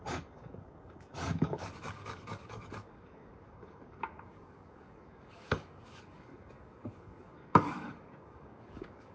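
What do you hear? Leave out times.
Raw pumpkin being grated on a metal box grater.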